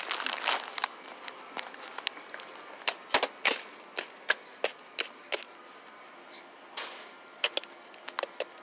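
Irregular sharp clicks and knocks, several close together in the first second and again between about three and five and a half seconds in, over a steady background hum.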